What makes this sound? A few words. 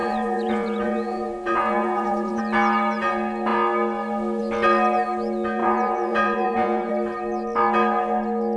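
church bell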